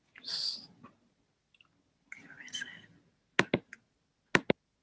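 Two soft breathy exhales, then computer mouse clicks in two quick pairs in the second half, made while trying to get screen sharing to work.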